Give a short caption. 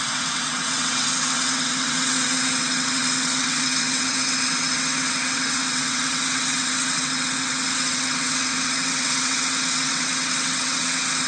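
Turbomeca Astazou XIVH turboshaft of an SA342J Gazelle helicopter running on the ground after a compressor wash, with the main rotor turning slowly: a steady high turbine whine over a rushing noise.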